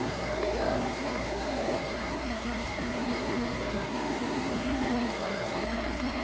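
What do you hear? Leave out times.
Shark Navigator upright vacuum running steadily on a shag rug, its motor giving a steady hum with a faint whine.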